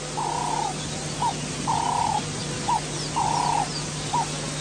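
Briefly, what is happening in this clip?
Wild animal calls.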